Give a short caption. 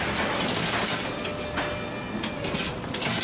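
Electric pallet truck manoeuvring against a rack-end barrier.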